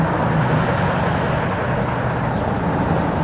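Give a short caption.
A steady low rumble of lorry diesel engines idling.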